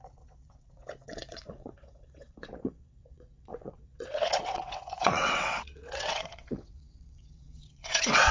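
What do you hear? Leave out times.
Close-miked chewing of boiled pork slices (suyuk): a steady run of wet mouth clicks and smacks.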